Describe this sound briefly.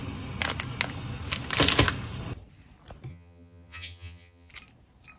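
Cooking on a gas stove: a steady rush with a low rumble and scattered crackles and clicks.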